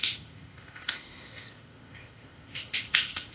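King crab leg shell cracking and crunching as it is broken open by hand to get at the meat: a couple of sharp cracks near the start and a quick cluster of cracks about two and a half seconds in.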